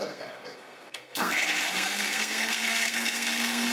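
Electric mixer grinder (blender) with a steel jar, switched on about one and a half seconds in. Its motor hum climbs slightly as it comes up to speed, then runs steadily before cutting off abruptly at the end.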